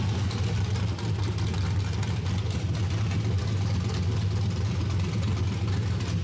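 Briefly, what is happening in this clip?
LS-series V8 with a no-name Temu camshaft, running on an engine run stand through open long-tube headers on one of its first runs.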